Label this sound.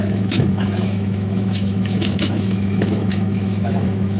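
handling noise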